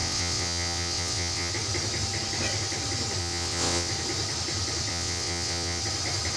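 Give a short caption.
Steady hiss and low hum of kitchen background noise, with a faint regular ticking.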